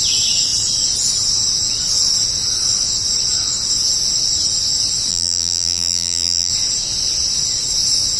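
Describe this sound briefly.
Dense, unbroken high-pitched chorus of insects.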